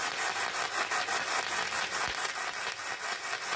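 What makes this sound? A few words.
welding arc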